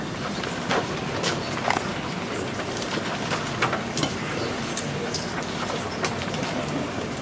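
Hushed room full of people, a steady background hiss broken by scattered small clicks, knocks and rustles, a few every second, as people shift, handle paper and move about.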